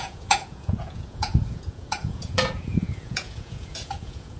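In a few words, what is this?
dishes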